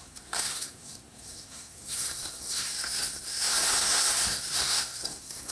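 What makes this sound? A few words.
rustling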